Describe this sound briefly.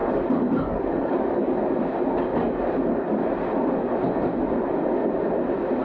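A train running on rails, heard from the driver's cab: a steady rumble of wheels and running gear, with scattered sharp clicks as the wheels cross rail joints and switches.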